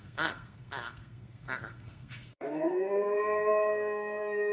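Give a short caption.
A husky chewing a squeaky plush toy, making it squeak over and over in short clusters.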